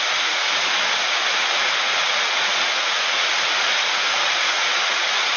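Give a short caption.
Heavy rain on a sheet-metal roof: a dense, steady hiss of drops with no let-up and no thunder.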